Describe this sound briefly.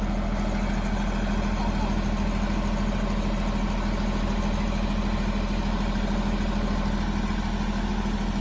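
Heavy diesel earthmoving-machine engine running.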